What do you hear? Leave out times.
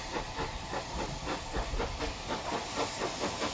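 Bulleid Battle of Britain class steam locomotive 34081 running past on the next track.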